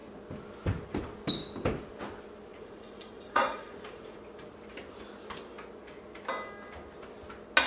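Kitchen clatter: a spoon and utensils knocking and clinking against a stainless steel mixing bowl and the counter, in scattered short knocks.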